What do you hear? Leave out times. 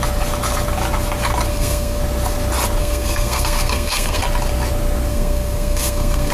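Irregular light taps, clicks and rustles of cardstock being handled as the glued side seam of a paper popcorn box is pressed and held together.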